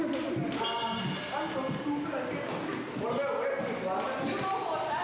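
Indistinct talking in a large room, with several voices and no single voice standing out.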